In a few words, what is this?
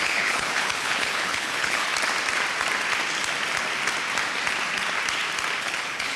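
applause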